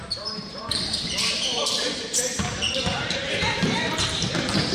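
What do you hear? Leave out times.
A basketball dribbled on a hardwood gym court, with repeated bounces, short high sneaker squeaks and players' indistinct shouts echoing around the gym.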